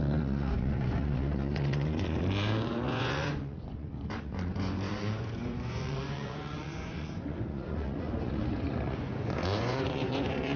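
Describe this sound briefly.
Several modified kaido-racer cars revving their engines loudly and repeatedly, the exhaust note rising and falling in pitch over and over.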